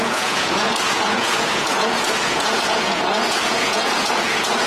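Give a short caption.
Car exhaust rumbling low and steady.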